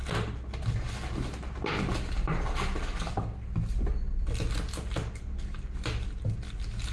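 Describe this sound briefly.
Plastic food packets crinkling and rustling as they are handled, with irregular taps and knocks of items being set down on a table.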